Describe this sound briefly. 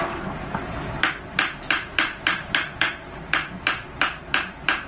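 Kitchen knife chopping apple into chunks on a wooden cutting board, each cut ending in a sharp knock of the blade on the board.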